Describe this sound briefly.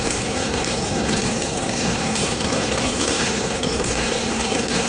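Stick welding arc from a 7018 electrode run uphill on a vertical (3G) joint.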